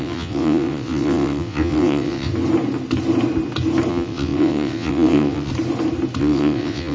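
Belt-driven metal lathe, a Holbrook C8, running with a steady hum, a rapidly fluctuating rattle and scattered clicks, cutting off near the end.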